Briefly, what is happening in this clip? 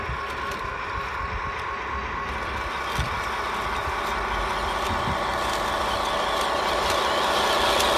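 1/16-scale RC Panzer IV tank running over rough dirt: a steady rhythmic engine sound with small clicks from the running gear, growing steadily louder as the tank comes toward the microphone.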